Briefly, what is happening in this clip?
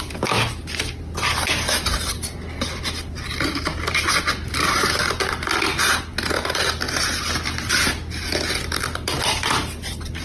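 Scissors cutting shapes out of a paper plate: a run of irregular snips and crunches of the stiff paper, some much louder than others.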